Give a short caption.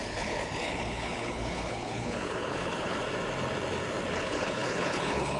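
Handheld gas torch burning with a steady roaring hiss as its flame heats the steel steering stem bearing seat to free the stuck bearing cup.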